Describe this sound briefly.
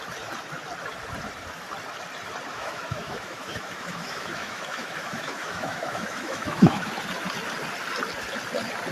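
Shallow mountain creek, the South Fork of the West Mancos River at low flow, running steadily over rocks and riffles.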